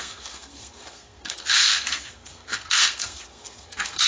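Paper and cardstock being handled and slid on a craft mat: two short papery rustles, a longer one about halfway through and a brief one near the three-second mark.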